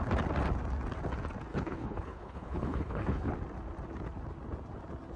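Wind buffeting the microphone over the road noise of a moving vehicle, a rough low rush that gradually eases off.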